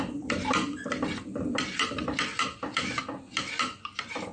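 A hand squelching and sloshing runny batter in a glass bowl, with repeated wet splats and light knocks against the glass, about three a second.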